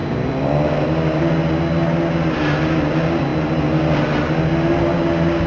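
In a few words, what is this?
quadcopter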